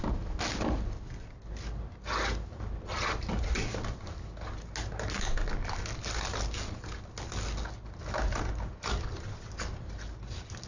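Cardboard trading-card box being torn open by hand, in short irregular bursts of ripping and rustling card stock, with crinkling of the foil pack wrapper inside.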